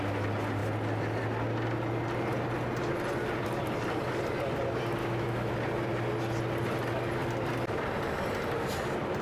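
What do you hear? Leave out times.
Vehicle driving on a gravel dirt road: engine hum and tyre noise on loose stones, with scattered knocks and rattles.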